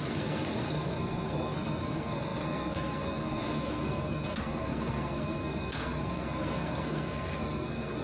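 Steady low rumbling background noise with faint steady whines above it, broken by a few sharp clicks, the clearest about four and a half and five and a half seconds in.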